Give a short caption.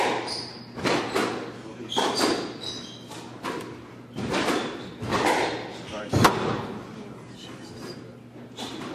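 A squash rally.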